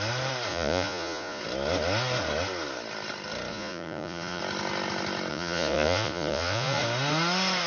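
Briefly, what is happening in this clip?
STIHL MS381 two-stroke chainsaw cutting through a fallen sengon log, its engine pitch repeatedly dipping under load and recovering.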